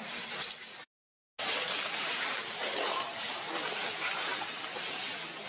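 Outdoor tree-canopy ambience: a steady hiss with scattered rustles and light clicks, broken by a half-second dropout to silence about a second in.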